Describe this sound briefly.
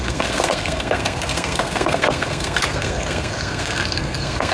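Machete chopping and hacking at a banana plant's leaves and stalk, with leaves rustling and crackling.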